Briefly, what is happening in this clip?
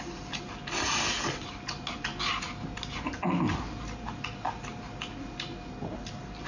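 Person slurping noodles out of a bowl of broth in several drawn-out slurps, with short clicks and mouth smacks between them.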